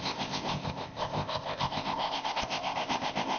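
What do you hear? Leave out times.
Hand saw cutting through the bone of a caribou's skull plate at the antler base, in fast steady strokes with a few brief pauses.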